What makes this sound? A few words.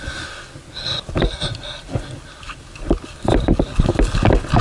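footsteps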